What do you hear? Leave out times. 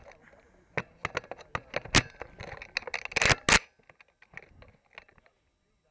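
Carbine gunshots, single cracks and quick doubles, irregularly spaced.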